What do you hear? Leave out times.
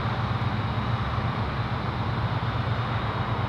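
Steady outdoor background drone: a constant low hum under an even hiss, unchanging throughout with no distinct knocks or events, of the kind given off by distant traffic and site machinery.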